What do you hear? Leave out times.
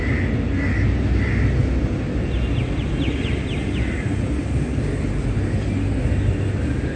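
Outdoor ambience.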